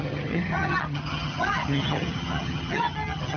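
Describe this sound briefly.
People talking in a local language over a steady low rumble of street traffic.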